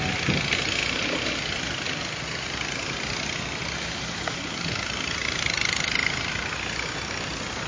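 Diesel-electric locomotive of an approaching passenger train, its engine giving a low, steady drone.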